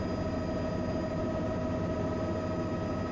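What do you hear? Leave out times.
Helicopter engine and rotor noise, a steady drone with a constant turbine whine over it.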